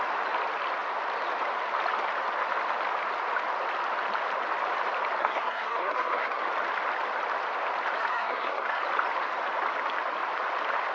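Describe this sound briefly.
Shallow rocky stream running over stones and small riffles: a steady, even rush of flowing water.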